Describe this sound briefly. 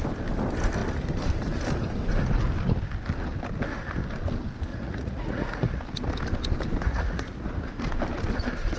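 Mountain bike rolling fast along a dirt trail: tyre noise and the bike rattling with many small knocks over the bumps, under heavy wind rumble on the microphone.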